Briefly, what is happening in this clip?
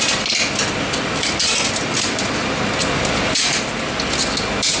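Metal kitchen shears snipping and cracking the edges of oyster shells: irregular sharp clicks and crunches, with chips of shell clinking into a stainless-steel sink.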